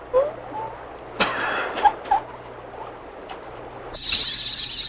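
A few short sounds: a brief rush of noise and a couple of short chirp-like tones. Then, starting suddenly about four seconds in, many birds chirping over a steady high-pitched insect buzz.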